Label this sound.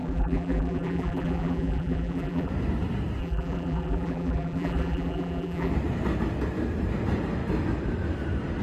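subway train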